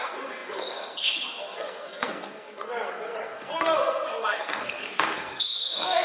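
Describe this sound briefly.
Live basketball play in an echoing gym: a ball dribbling and bouncing on the hardwood floor, with players and coaches shouting throughout.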